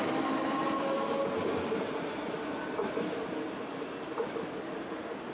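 Siemens Desiro ET425M electric multiple unit pulling away, its traction drive whining with several steady tones and getting fainter as it moves off, with a few sharp clicks from the wheels on the rails.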